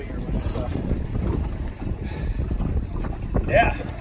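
Steady wind noise buffeting the microphone on an open boat at sea, with a brief voice sound near the end.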